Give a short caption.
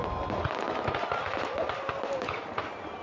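Aerial firework shells bursting.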